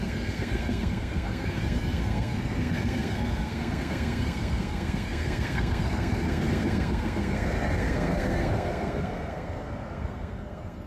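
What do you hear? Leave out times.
A passing Trenitalia Intercity train.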